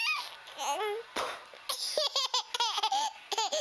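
A toddler laughing: a high-pitched laugh at the start, then a run of short, quick laughs in the second half.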